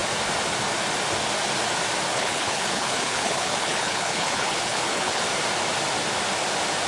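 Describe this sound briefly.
Glacier-fed mountain river rushing over a boulder-strewn bed: a steady, even hiss of white water.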